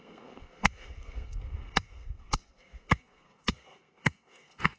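An Ontario SP-53 bolo knife's 5160 carbon-steel edge chopping into a brick: seven sharp strikes, the first about a second in, then one roughly every 0.6 s, each with a brief metallic ring. The blows are knocking chunks out of the brick.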